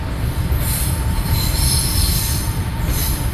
Keelung, Taiwan - Train traveling through
Train traveling through, Sony PCM D50 + Soundman OKM II
台北市 (Taipei City), 中華民國